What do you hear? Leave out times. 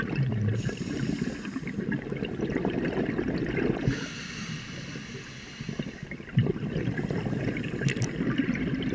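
Scuba diver breathing through a regulator underwater: a short hissing in-breath.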